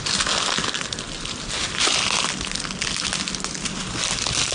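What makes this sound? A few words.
footsteps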